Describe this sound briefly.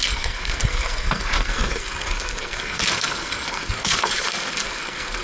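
Dry branches and twigs cracking and snapping now and then, about six sharp snaps at uneven gaps, as brushwood is handled, over the steady trickle of a small stream.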